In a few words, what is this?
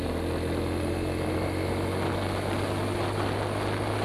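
motorcycle engine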